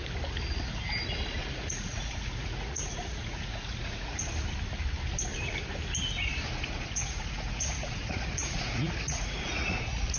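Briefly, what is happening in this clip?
Outdoor ambience of water trickling steadily.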